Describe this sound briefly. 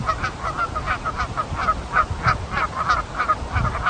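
Canada geese honking over and over in dense, overlapping calls.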